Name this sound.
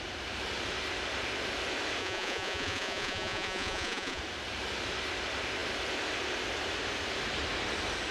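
noise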